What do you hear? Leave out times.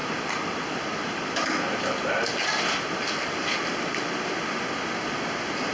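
Forklift engine running with a steady, even drone as the forklift reverses slowly.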